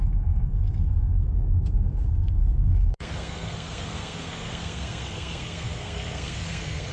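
Low rumble of a Toyota Fortuner's engine and tyres heard from inside the cabin as it creeps along. About two and a half seconds in it cuts abruptly to quieter outdoor traffic noise with a steady low hum of idling vehicles.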